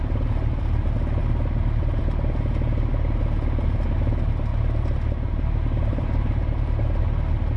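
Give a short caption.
Single-engine light aircraft's piston engine and propeller running steadily at low taxiing power, an even low-pitched drone.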